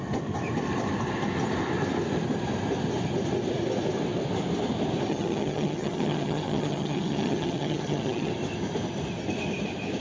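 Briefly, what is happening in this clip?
Electric-hauled passenger train of red-and-white coaches passing close by, its wheels rolling steadily over the rails.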